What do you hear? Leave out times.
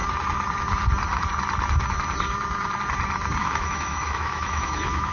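Small electric motor of a toy sewing machine running with a steady whine.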